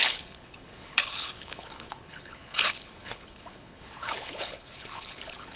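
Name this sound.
creek water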